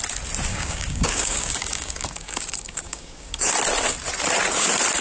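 Footsteps crunching and rustling through dry leaf litter, with two louder crunches about three and a half and five seconds in.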